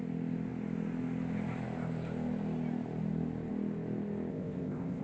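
A steady motor hum at one unchanging pitch, like an idling engine.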